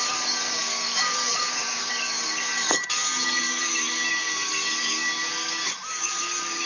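Cordless drill spinning a wire wheel against a metal transmission pan, wire-brushing the metal clean: a steady motor whine over a scratchy hiss of wire on metal. It drops out briefly about two and a half seconds in and dips again around five and a half seconds in.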